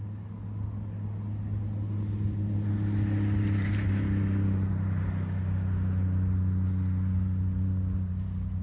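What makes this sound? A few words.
locomotive engine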